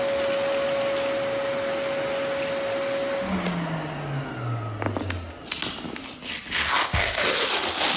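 Vacuum cleaner running with a steady whine, switched off about three and a half seconds in and winding down with a falling hum. Then adhesive tape being peeled off a wooden floor and crumpled, a run of crackling, tearing and crinkling.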